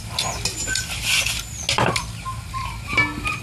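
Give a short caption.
Cats meowing over and over, short rising-and-falling calls that overlap as if from more than one animal.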